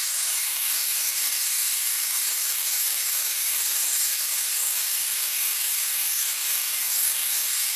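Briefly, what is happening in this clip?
Angle grinder running against a steel ball-peen hammer head clamped in a vise, stripping rust with a wire wheel.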